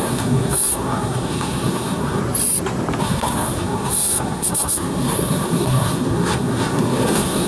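Several short, soft scratchy rustles and a single sharp click about three seconds in, over a low steady hum.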